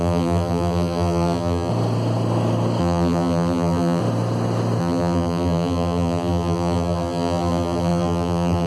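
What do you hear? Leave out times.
Ski boat engine running steadily at towing speed, with water rushing in the wake.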